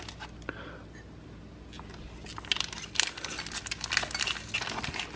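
Plastic sausage package crinkling and crackling as it is handled, sparse at first and dense from about halfway through.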